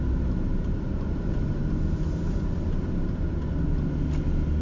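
Steady low rumble of a Chevrolet Silverado pickup being driven, heard inside the cab, with the air-conditioning blower running on a high fan speed.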